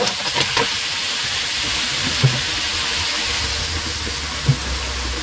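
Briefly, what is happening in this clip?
Clams sizzling in a hot wok while a spatula stirs them, with bursts of clattering from the spatula and shells against the wok.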